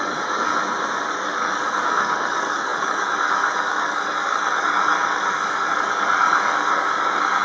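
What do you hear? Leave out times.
Model train rolling past on its track.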